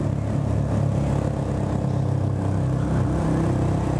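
Yamaha Fazer 250's single-cylinder engine running at a steady highway cruise under wind and road noise, its pitch rising a little about three seconds in.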